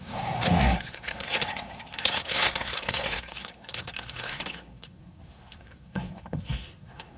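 Paper food wrapper crinkling and rustling as it is handled. The crackling is dense for about five seconds, with a louder burst about half a second in, then thins out to scattered clicks.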